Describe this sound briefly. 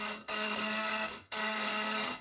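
Homemade vibrating-contact high-voltage inverter buzzing loudly as it drives a lamp load, the platinum contact points chattering with the transformer.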